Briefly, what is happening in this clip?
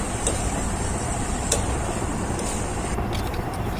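Chicken and onions frying in oil in a non-stick frying pan with a steady sizzle.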